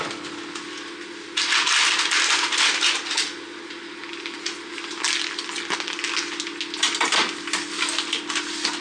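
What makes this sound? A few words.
water tap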